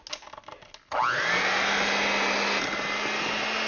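A few light knocks, then an electric hand mixer switched on about a second in, its motor whining up to speed and running steadily as the beaters churn through a pot of mashed potatoes.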